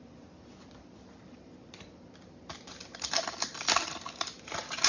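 Foil trading-card pack wrapper crinkling and tearing open by hand, a quick run of sharp crackles starting about two and a half seconds in after a quiet start.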